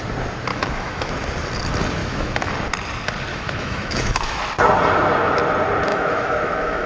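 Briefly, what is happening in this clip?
Hockey skates scraping and carving the ice, with sharp clicks of a stick handling a puck.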